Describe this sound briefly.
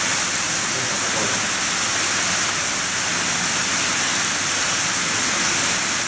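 Conventional-type fire sprinkler head discharging water: a steady hiss of spray.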